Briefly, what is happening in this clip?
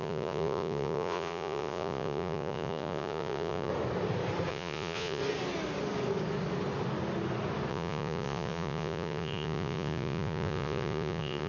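Motorcycles riding past in a continuous procession, many engines running at once over a steady rush of motorway traffic, their pitches gliding up and down as bikes go by. A few short, high beeps sound now and then.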